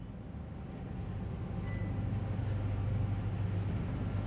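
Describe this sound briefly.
GE countertop microwave oven being started.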